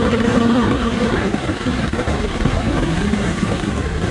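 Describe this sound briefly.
Sport motorcycle engine accelerating.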